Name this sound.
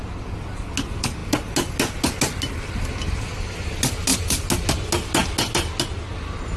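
hand tool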